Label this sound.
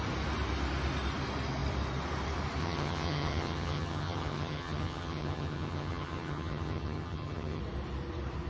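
truck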